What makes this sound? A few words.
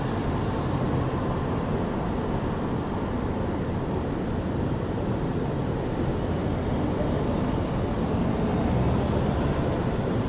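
traffic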